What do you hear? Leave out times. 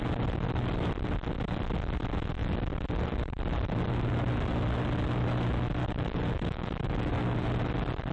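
3W gasoline engine of a radio-controlled aerobatic model plane running in flight, under heavy wind rush on the onboard camera's microphone.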